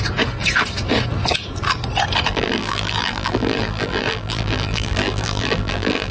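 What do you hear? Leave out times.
Hard clear ice being bitten and chewed: a dense, irregular run of sharp crunches and cracks as the cubes break between the teeth.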